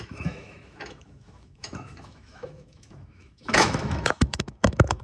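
Metal scraping and rubbing as the pull pin on a John Deere 275 mower deck's rear lifting arm is worked loose, then a loud rattling clatter of sharp knocks near the end as the pin is jerked out.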